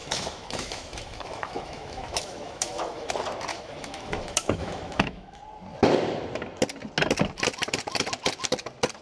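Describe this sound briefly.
An airsoft skirmish.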